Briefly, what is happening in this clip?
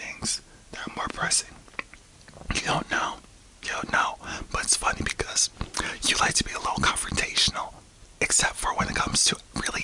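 A man whispering in short phrases broken by brief pauses; the words are not made out.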